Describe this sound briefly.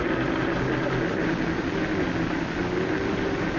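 Citroën C2 VTS rally car's 1.6-litre four-cylinder engine heard from inside the stripped cabin, driven hard on a gravel stage, with a steady hiss of gravel under the car.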